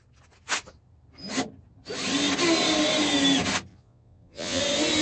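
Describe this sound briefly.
Power drill boring holes through the Model A roadster's steel door sill and body.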